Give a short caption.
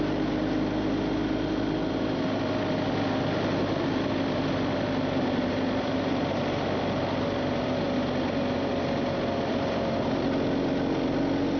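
BMW GS Adventure motorcycle engine running at road speed, its pitch drifting slowly up and down, under steady wind and road noise.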